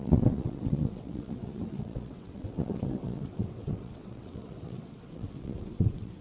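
Thunder rumbling over steady rain. The rumble is loudest at the start and rolls away over the next few seconds, with a fresh crack of thunder near the end.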